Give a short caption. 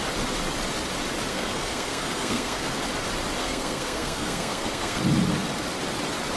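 Steady heavy rain with thunder rumbling low.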